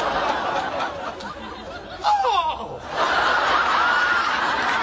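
Sitcom studio audience laughing, dipping about two seconds in and swelling back loudly about a second later.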